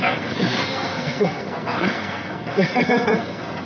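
A dog whining and yipping in short calls while playing, a few spread through and a quick run of them about three seconds in.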